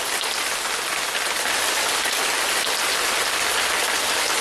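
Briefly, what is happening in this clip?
Heavy rain falling steadily, with now and then a single louder drop landing close by as a sharp tick.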